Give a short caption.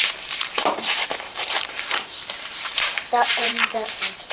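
A paper book being handled, its pages rustling and crinkling, with a run of sharp clicks and taps.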